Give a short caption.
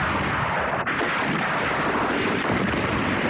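Rocket-artillery barrage: a dense, continuous rushing roar of launches and blasts, with no single shot standing out.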